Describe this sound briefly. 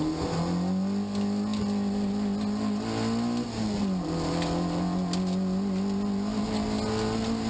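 Peugeot 205 GTI rally car's four-cylinder petrol engine heard from inside the cabin at stage pace.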